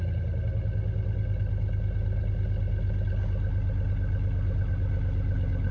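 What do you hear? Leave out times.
2004 Chevrolet Tahoe Z71's V8 through an MBRP aftermarket exhaust, cold-starting at 30 degrees.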